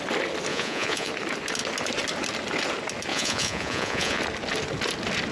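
Mountain bike rolling fast over a bare rock slab and loose grit: a steady tyre rumble with frequent clicks and knocks from the bike rattling over the rough rock.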